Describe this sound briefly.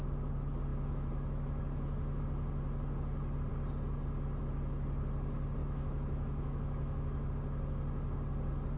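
Bus engine idling steadily.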